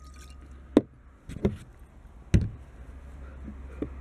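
A glass shot measure and liquor bottles knocking and clinking on a hard tabletop as they are handled and set down: a handful of sharp knocks, the loudest about a second in and again about two and a half seconds in.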